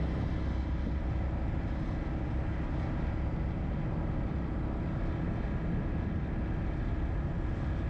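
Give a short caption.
Yamaha MT-15 motorcycle riding along steadily at road speed: its 155 cc single-cylinder engine running under a constant rush of wind over the microphone.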